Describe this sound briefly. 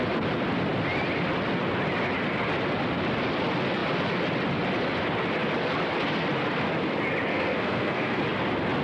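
Ocean surf breaking against a rocky sea-cliff coastline: a steady, dense rushing noise.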